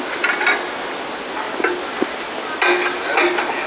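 Hand winch of a tilt-over lattice antenna mast clicking as it is worked: about seven sharp metallic clicks at uneven spacing, several followed by a brief ring, the loudest in the second half.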